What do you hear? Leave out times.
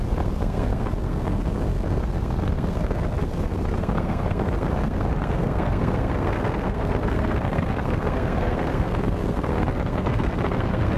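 Steady propeller and motor noise from a small camera-carrying multirotor drone, heard through its onboard camera's microphone, with wind noise on the mic throughout.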